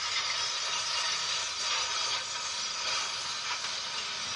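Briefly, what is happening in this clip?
Gas welding torch flame hissing steadily, with a few faint clicks.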